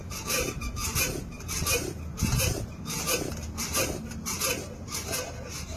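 Dog hanging on and tugging a springpole tire toy: a rhythmic scraping and rubbing, about three strokes a second, as it jerks the tire and rope, with a heavy thud just under two and a half seconds in.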